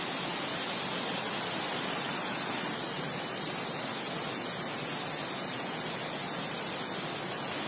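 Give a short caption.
Small waterfall pouring over a stone weir into a pool: a loud, steady rush of falling water.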